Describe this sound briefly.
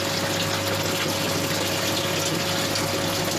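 Aquarium filter pump running, a steady rush of falling water over a low hum and a thin steady tone.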